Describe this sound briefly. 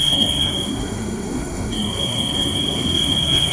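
JR East 203 series electric commuter train rolling slowly into the platform with a steady low rumble.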